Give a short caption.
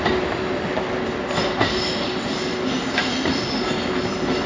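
A short freight train, an EF81 electric locomotive hauling one Kiya 143 railcar, rolling past over the rails: a steady rumble of wheels with scattered sharp clicks from the rail joints and a faint steady whine, slowly fading as it moves away.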